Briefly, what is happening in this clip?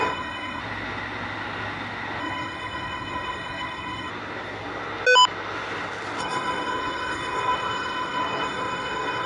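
Spirit box radio sweep: a steady hiss of static runs throughout.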